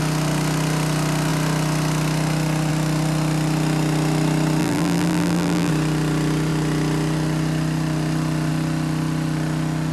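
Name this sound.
trash pump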